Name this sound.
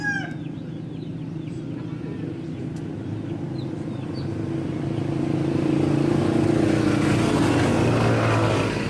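rooster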